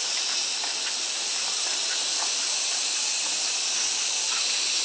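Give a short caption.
A steady high-pitched hiss with scattered faint ticks.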